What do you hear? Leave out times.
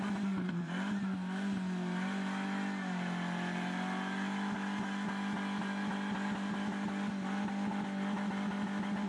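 Off-road trial buggy's engine held at high, steady revs under load as the buggy tries to drive out of a muddy hole, with a couple of brief dips in revs.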